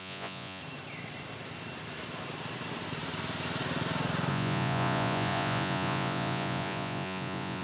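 A vehicle passing by: a low, rushing engine and road sound that grows to a peak about four and a half seconds in and then fades away.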